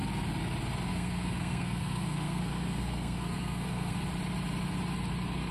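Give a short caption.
Two John Deere tractors' diesel engines running hard under load, pulling against each other on a chain in a tug-of-war. A loud, steady engine note.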